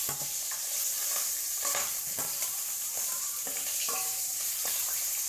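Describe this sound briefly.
Fried fish heads sizzling in hot oil in a metal kadai as they are lifted out with a steel spoon, which clicks and scrapes against the pan now and then.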